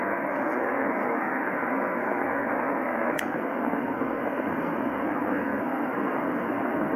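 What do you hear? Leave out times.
Receiver audio from a homebrew SSB transceiver with no signal tuned in: steady band hiss, its top end cut off sharply by the homebrew four-pole 9 MHz crystal filter.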